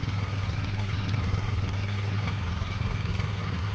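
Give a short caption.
Grillo G110 walk-behind tractor engine running steadily.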